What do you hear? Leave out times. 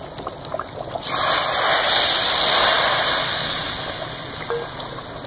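Hot chili oil being poured onto simmering nihari: light crackling and popping.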